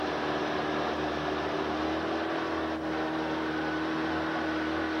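Covered tour boat's motor running steadily under way, with wind and water noise around it; its hum rises a little in pitch partway through.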